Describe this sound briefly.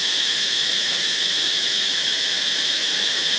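Steady, high-pitched drone of an insect chorus.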